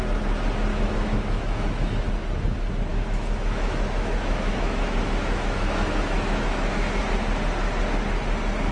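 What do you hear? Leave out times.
Heavy surf breaking in a steady, loud roar, with a constant low hum underneath.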